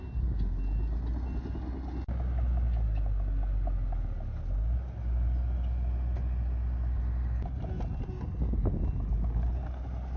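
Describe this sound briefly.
Heavy diesel earthmoving machinery running under load, a deep engine rumble that swells and eases. A reversing alarm beeps in short runs several times.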